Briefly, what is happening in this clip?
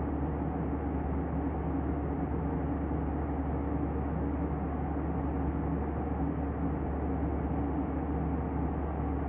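Steady airliner cabin noise at cruise altitude: the jet engines and rushing air blend into an even drone with a strong low hum.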